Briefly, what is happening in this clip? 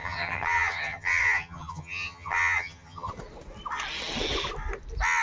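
A flock of house crows cawing.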